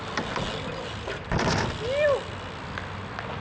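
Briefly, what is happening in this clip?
BMX bike riding on skatepark ramps.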